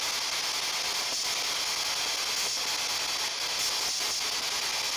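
Loud steady hiss of radio static from a P-SB7 spirit box sweeping the radio band, with a few faint brief breaks in it.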